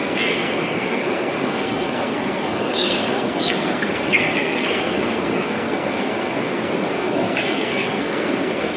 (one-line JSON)
{"title": "Mairiporã - State of São Paulo, Brazil - Brazil Atlantic Forest - Cantareira State Park - Lago das Carpas", "date": "2016-12-05 11:30:00", "description": "Recording during the morning of December 5th.\nEquipment used Sound Devices 702 & Sennheiser 8020 A/B.\nPhotograph by Ludgero Almeida.", "latitude": "-23.42", "longitude": "-46.64", "altitude": "1021", "timezone": "Europe/Berlin"}